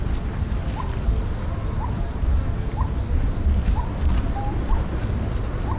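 Short rising chirps from an animal, about one a second, over a steady low rumble.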